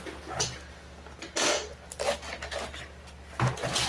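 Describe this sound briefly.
A cardboard shipping box being opened with a box cutter, giving scattered knocks, clicks and scraping rustles of cardboard.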